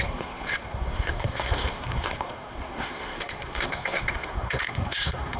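Coffee grounds poured from a bag into a metal percolator basket and levelled by hand, small rustles and clicks throughout, then a sharper metal clatter a little after four and a half seconds in as the perforated spreader lid is set onto the basket.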